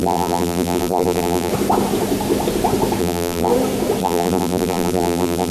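Aquarium water bubbling and gurgling continuously over a steady low hum, as from the turtle tank's filter running.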